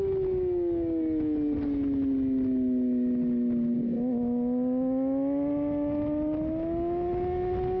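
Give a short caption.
2005 Honda CBR600RR's inline-four engine, heard from a camera on the bike.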